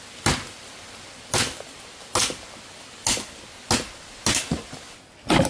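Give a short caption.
A blade chopping wood in a steady series of sharp blows.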